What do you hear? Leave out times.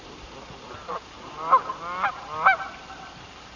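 A flock of Canada geese honking: many short calls in irregular runs, often several overlapping, with brief lulls between.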